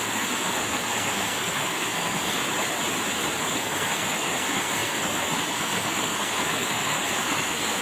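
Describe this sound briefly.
Small waterfall pouring between boulders into a plunge pool: a loud, steady rush of splashing water.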